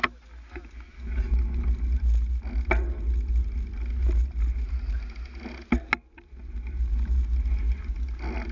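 Heavy low rumble and handling noise through a bicycle-mounted camera as the bike is rolled slowly along a rough path, with a few sharp knocks from the mount. The rumble eases off for about a second past the middle, then comes back.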